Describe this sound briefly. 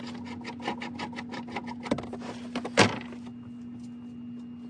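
Steel plumbing-pipe legs being pulled from a plywood sleeping platform and set down.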